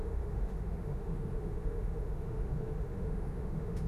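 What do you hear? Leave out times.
Solaris Tramino S105p tram running steadily along the track at about 30 km/h, heard from the driver's cab: a continuous low rumble of wheels on rail with a steady mid-pitched hum from the drive, and scattered light ticks.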